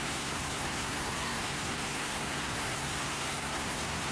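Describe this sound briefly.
Water spray falling onto a pond's surface, making a steady, even rushing splash.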